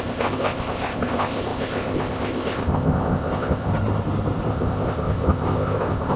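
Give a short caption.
Passenger coach of an express train running at speed on the rails.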